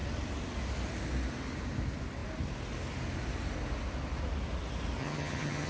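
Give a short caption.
Street traffic noise: a steady low rumble of passing vehicles.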